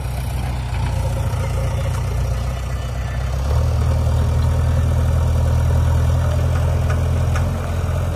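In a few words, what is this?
backhoe loader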